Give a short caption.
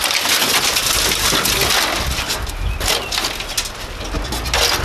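Rusted sheet metal, wire and debris from a 1932 Ford BB truck crunching, scraping and rattling as it is pulled and shoved apart by hand, a dense run of crackles and clanks.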